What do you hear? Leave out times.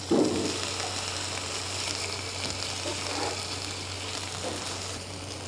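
Lean beef steak frying with onion and garlic slices in a nonstick frying pan over medium-low heat, a steady, low sizzle.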